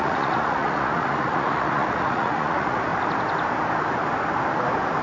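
Steady, even outdoor background rush, with a few faint high chirps; the clearest, a quick trill of about seven notes, comes near the end.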